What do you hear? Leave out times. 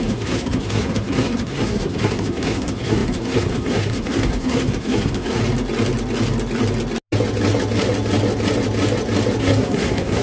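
Shoe sole stitching machine running, sewing a new leather sole around the shoe's edge.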